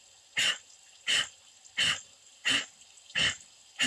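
Kapalabhati breathing: a steady series of short, forceful exhales through the nose, about three every two seconds, each a brief sharp puff driven by pumping the belly, with quiet passive inhales between.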